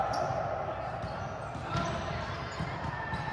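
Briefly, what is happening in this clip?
Volleyballs being hit and bouncing on a hardwood gym floor, many sharp slaps scattered through the players' calls and chatter, all echoing in a large gym hall.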